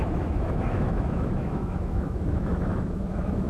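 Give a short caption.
A vehicle engine running, a steady low rumble.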